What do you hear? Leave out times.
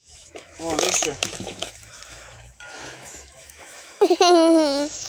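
Young children's voices, calling and babbling without clear words, with wind rumbling on the microphone.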